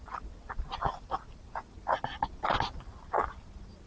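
Footsteps crunching on dry leaf litter and loose stones of a forest path: faint, irregular crackles at walking pace, loudest about three-quarters of the way through.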